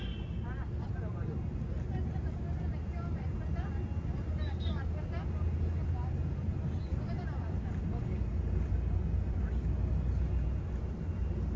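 Volvo multi-axle coach's engine and road noise heard from inside the driver's cab: a steady low drone that grows slightly louder as the bus drives on, with faint voices in the background.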